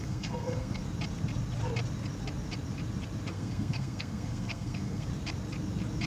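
Whiteboard marker tapping and scratching short strokes onto a whiteboard while marking the divisions and numbers along graph axes: a quick, uneven run of faint clicks, about four a second.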